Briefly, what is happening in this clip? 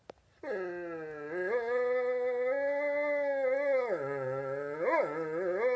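A dog vocalizing.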